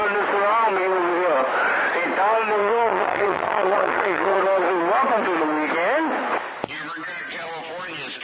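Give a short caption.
CB radio on channel 28 receiving distant skip: several far-off stations talking over one another, garbled and thin through the radio's speaker.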